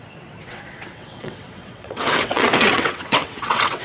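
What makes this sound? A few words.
plastic rustling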